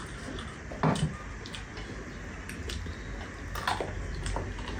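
Eating sounds: chewing and mouth clicks as buffalo leg meat is bitten and eaten by hand. There is a sharp click about a second in and another near four seconds.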